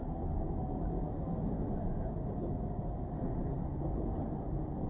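Steady rumble inside a moving tram, the running noise of its motors and wheels on the rails.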